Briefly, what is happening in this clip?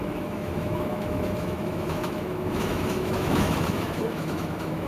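Iveco Crealis city bus running.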